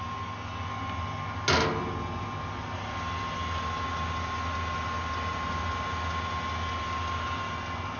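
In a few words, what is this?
wood lathe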